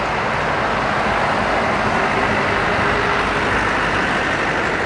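Boeing 777-200ER's Rolls-Royce Trent jet engines running at high power as the airliner rolls down the runway: a loud, steady rush of jet noise that swells slightly a couple of seconds in.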